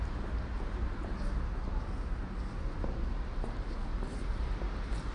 Standing in front of the Cathedrale Notre Dame. The sound of the passing by traffic and steps on the stairway to the church - hen the sound of the hour bell play of the church.
international city scapes and topographic field recordings